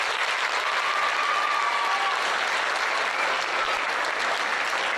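Large audience applauding, a dense, steady clapping.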